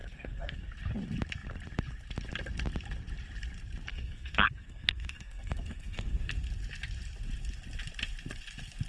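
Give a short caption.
Water heard underwater during a breath-hold dive: a steady low rumble and gurgling of water moving past, broken by scattered sharp clicks and knocks.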